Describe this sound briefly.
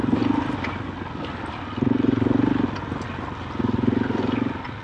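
KTM 500 EXC-F enduro bike's single-cylinder four-stroke engine running at low revs.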